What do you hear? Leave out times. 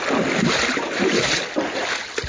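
Water sloshing and splashing irregularly in a shallow, rocky creek, with wind buffeting the microphone.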